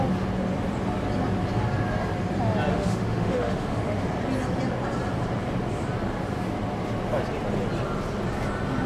Transit Village, Boulder, CO, USA - WholeFood
1 February, 20:00